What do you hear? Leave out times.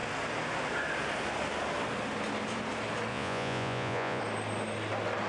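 W-class tram running past with street traffic.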